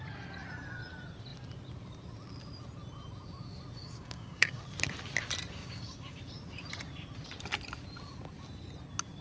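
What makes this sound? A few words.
rooster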